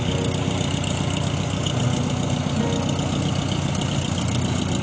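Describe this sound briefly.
Small single-engine floatplane's piston engine running steadily as the plane taxis across the water on its floats.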